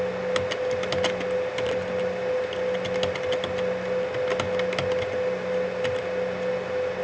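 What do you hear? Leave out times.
Typing on a computer keyboard.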